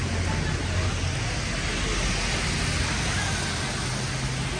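Wet city street: traffic rumbling beneath a steady hiss of rain and tyres on the wet road, the hiss swelling around the middle.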